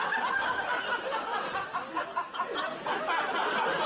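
Audience laughing, many voices at once, after a punchline.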